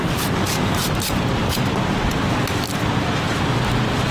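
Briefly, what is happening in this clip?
Steady street traffic rumble.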